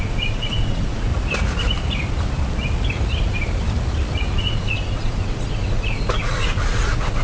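Steady low wind rumble on the microphone, with small birds chirping over and over. There is a short rustle about six seconds in.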